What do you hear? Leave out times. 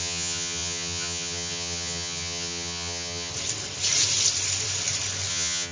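Besan-battered jackfruit seed chops deep-frying in hot oil, a steady sizzle from chops just lowered into the pan.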